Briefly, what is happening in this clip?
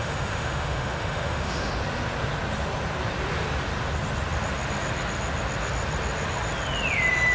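Outdoor forest ambience.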